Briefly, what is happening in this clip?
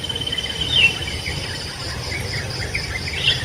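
Outdoor ambience.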